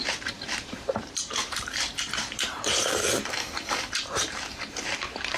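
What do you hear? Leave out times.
Close-up eating sounds of small shelled seafood taken from a jar of brine: chewing and crunching with many small wet clicks, and a few louder bursts now and then.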